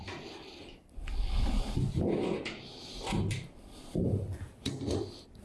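Painted sheet-steel roofing panel being bent and handled by hand on a workbench, as a small seam fold is turned back. The metal flexes and rubs against the bench, with several knocks and clicks.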